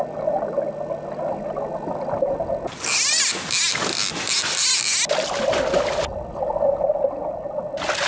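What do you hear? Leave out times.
River water heard through an underwater camera: a steady muffled murmur with a low hum.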